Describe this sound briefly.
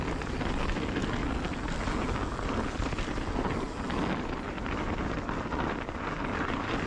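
Mountain bike riding fast down a dirt forest trail: wind rushing over the camera microphone, with tyres rolling and the bike knocking and rattling over bumps.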